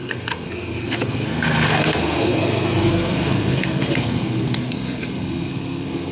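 A motor vehicle engine running, getting louder about one and a half seconds in and then holding steady, with a few light metal clicks from a motorcycle clutch assembly and washer being fitted by hand.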